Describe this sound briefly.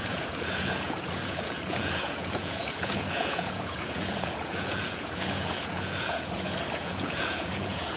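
Wind buffeting the microphone and water washing along a plastic kayak's hull as it is pedalled across open water. The wash is steady, with an even, repeating rhythm.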